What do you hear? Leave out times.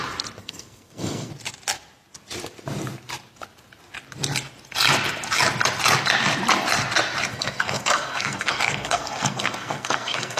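Giant panda crunching and chewing crisp food close to the microphone: a rapid run of crunches.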